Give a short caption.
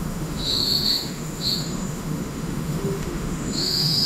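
Forest insects calling.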